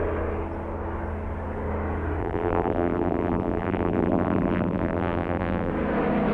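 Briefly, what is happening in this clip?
Airplane flying overhead.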